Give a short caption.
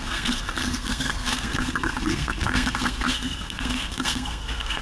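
A city bus rumbles low and steady, with irregular clicks and knocks over it.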